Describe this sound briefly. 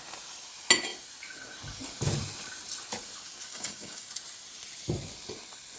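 Field mushrooms sizzling in hot fat on aluminium foil over a stovetop, with scattered clicks and crinkles of a fork scraping and turning them on the foil.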